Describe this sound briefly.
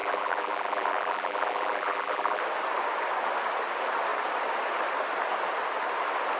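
Fast-flowing stream rushing steadily through small rapids, a continuous even rush of water.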